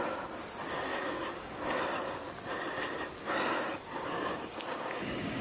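Steady high-pitched buzzing of an insect chorus, which cuts off about five seconds in. Three louder rushes of rustling noise come in over it, about a second and a half to two seconds apart.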